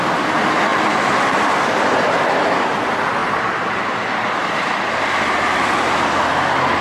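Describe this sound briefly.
Traffic noise: a steady rolling rush that swells and fades.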